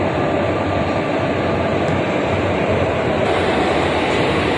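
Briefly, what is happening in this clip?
Indian Railways electric locomotive moving slowly alongside the platform, with the steady, loud noise of its machinery and running gear.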